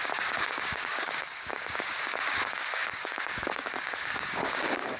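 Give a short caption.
Light rain falling steadily.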